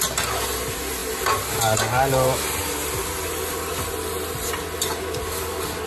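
Pork knuckle pieces sizzling as they are sautéed and stirred in a pot, with a few sharp taps and scrapes of the stirring utensil against the pot.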